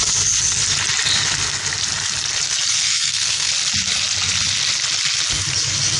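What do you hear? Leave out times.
Sliced onions frying in hot oil in a nonstick pan, sizzling steadily as a watery paste of ground tomato, green chilli, garlic and ginger is poured in.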